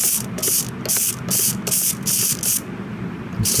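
A 9-gram micro servo whirring in short bursts, about two or three a second, as its horn swings back and forth with the transmitter stick. The bursts pause briefly near the end, then start again. The servo answering the stick shows that the FlySky transmitter's link through the All-Link module to the RZ6 receiver is working.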